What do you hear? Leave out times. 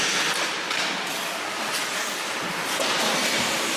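Ice hockey play: skate blades scraping across the ice in swelling hisses, with a few sharp clacks of sticks and puck.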